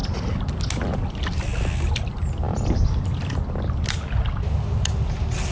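Kayak moving on a creek as it turns: water sounds along the hull over a steady low rumble, with three sharp clicks, about a second in and twice near the end.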